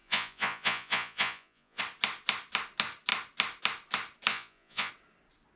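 Kitchen knife chopping on a cutting board in quick, even strokes, about three to four a second, with two short pauses.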